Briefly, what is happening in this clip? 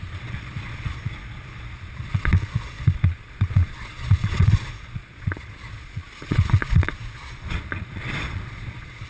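Skis scraping and chattering over packed, bumpy snow on a mogul run, with irregular low thumps as the skis hit and absorb the bumps.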